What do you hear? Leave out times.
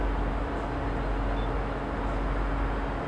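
CSX diesel locomotive approaching slowly, its engine running with a steady low drone over the rumble of rolling wheels.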